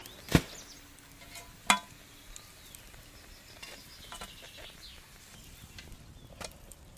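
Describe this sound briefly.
A flock of sheep bleating.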